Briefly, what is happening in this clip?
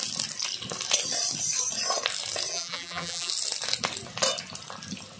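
Sliced onions and chillies sizzling as they fry in hot oil in a metal kadai, with a metal spatula scraping and clicking against the pan as they are stirred.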